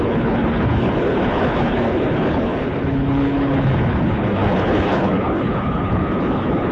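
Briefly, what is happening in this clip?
The Bixler 3 RC plane's electric motor and propeller running steadily, heard from the onboard camera with heavy rushing airflow noise. A thin motor whine holds steady.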